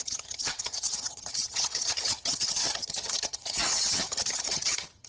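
A 2011 Playoff Contenders football card pack wrapper being torn open and crumpled by hand: a dense, loud crackling that stops near the end.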